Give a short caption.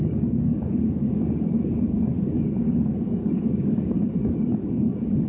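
Steady low rumble of jet engines and rushing air heard inside an airliner cabin during the climb after takeoff.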